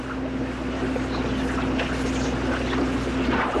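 Steady low hum and hiss of an old lecture-hall recording, growing a little louder, with no clear event in it.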